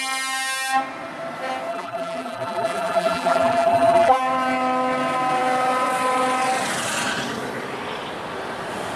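Truck air horns sounding long multi-tone chords in succession. One chord cuts off about half a second in, a second chord at a different pitch follows, then a third stops around six and a half seconds in. After that, heavy trucks' diesel engines rumble past.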